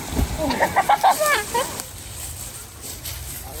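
A person laughing: a quick, high-pitched run of short bursts about a second in, which then trails off.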